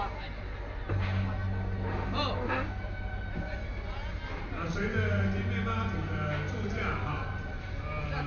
Traditional temple festivals, Binaural recordings, Zoom H6+ Soundman OKM II
Zhongzheng District, Taipei City, Taiwan